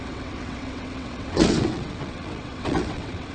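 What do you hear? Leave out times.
Side-loader garbage truck working a row of wheelie bins. The diesel engine runs steadily with a steady hydraulic hum, and the automated arm grabs and lifts bins with repeated clunks and knocks. Short air-brake hisses come as the truck stops between bins.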